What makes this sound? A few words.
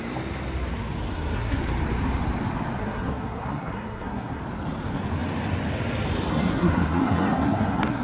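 car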